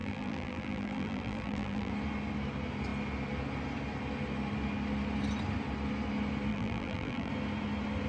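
John Deere 8RX 410 tracked tractor running at road speed, heard from inside its cab: a steady engine and drivetrain drone with a constant low hum.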